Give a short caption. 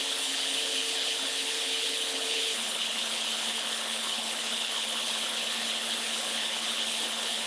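Brother Speedio S500X1 machining centre's high-speed spindle milling aluminium with a small end mill: a steady, loud hiss of the cut over a constant hum.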